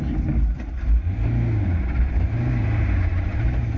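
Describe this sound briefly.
Lancia Delta Integrale Group A rally car's turbocharged four-cylinder engine heard from on board, driving hard with the revs swelling up and down in several short rises.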